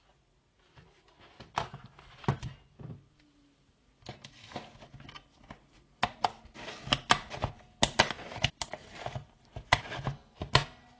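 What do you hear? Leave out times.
Sony VTC6 18650 lithium-ion cells clicking and clattering as they are handled and snapped one by one into the spring-loaded slots of a MiBoxer C8 eight-bay charger.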